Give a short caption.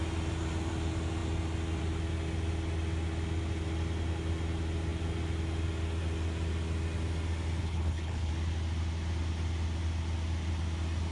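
Cessna's engine and propeller droning steadily at cruise, heard inside the cabin, with a strong low hum.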